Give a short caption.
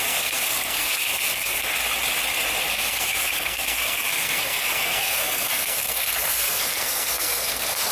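Foaming garden fountain jets from Oase 35-10E foam nozzles splashing down onto pebbles.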